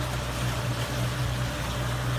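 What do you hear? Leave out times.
Johnson outboard motor running steadily at cruising speed, a constant drone with the rush and churn of water from the boat's wake.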